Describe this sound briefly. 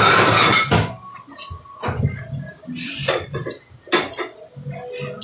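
Eating by hand from ceramic bowls.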